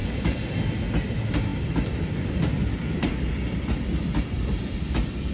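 Goods wagons and a brake van rolling slowly past: a steady low rumble of wheels on rail, with sharp clicks every half second or so as the wheels cross rail joints.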